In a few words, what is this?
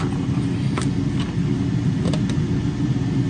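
blender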